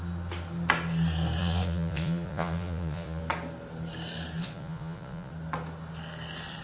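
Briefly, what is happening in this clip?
Pizza wheel cutter rolling through rolled-out dough against a wooden board.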